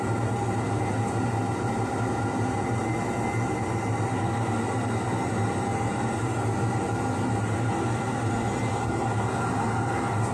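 Steady machine hum: a constant low drone with several fixed higher tones, unchanging throughout, as from a motor running.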